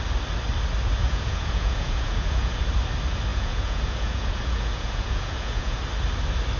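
A steady low rumble with a faint even hiss above it, unchanging throughout and without speech.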